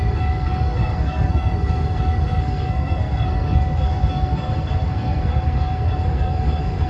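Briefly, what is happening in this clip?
Level-crossing warning bell ringing steadily as the crossing signals flash, over a low distant rumble from the approaching GO train.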